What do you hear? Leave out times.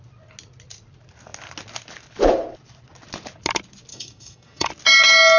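A plastic courier mailer being torn open and crumpled by hand.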